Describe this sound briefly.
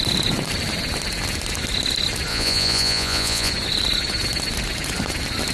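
Wood campfire crackling, with frequent sharp, irregular pops from the burning logs and embers.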